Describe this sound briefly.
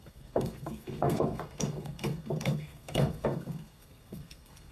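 A cat's meow that rises and falls in pitch.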